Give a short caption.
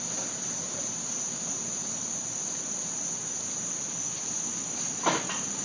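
Steady, high-pitched insect chorus, a continuous summer chirring.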